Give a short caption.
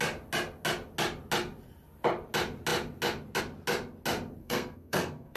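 Small hammer tapping a nail into a hole in a wooden coffee table's leg joint.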